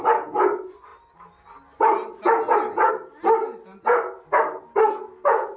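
Labrador retriever barking: three quick barks, a pause of about a second, then a steady run of barks about two a second.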